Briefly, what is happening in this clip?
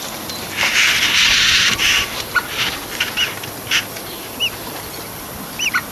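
Common blackbird calls.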